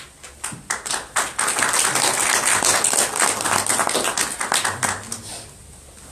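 An audience applauding. A few scattered claps come about half a second in and build into full clapping, which dies away near the end.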